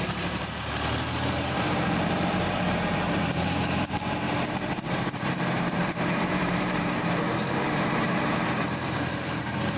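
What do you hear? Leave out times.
Sonalika DI-50 RX tractor's diesel engine running steadily while pulling a rotary tiller through the soil.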